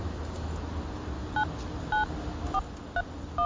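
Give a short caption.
Phone keypad dialing tones.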